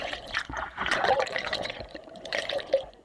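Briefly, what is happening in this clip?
Seawater splashing and churning around a camera under the surface, coming in irregular surges with many sharp splashes and short lulls between them.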